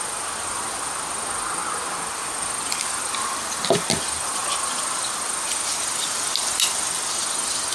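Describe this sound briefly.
Tools of a folding multi-tool pocket knife clicking as they are handled and snapped open and shut: a few sharp metallic clicks.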